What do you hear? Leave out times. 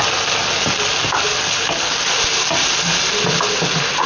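A corned beef, onion and beetroot mixture sizzling in a frying pan, just deglazed with beetroot juice, while a wooden spoon stirs it. The spoon scrapes and taps against the pan now and then over the steady sizzle.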